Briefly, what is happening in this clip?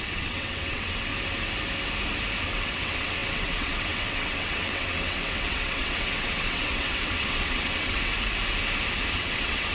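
Steady drone of a C-130J Hercules's four turboprop engines, heard from inside the cargo hold.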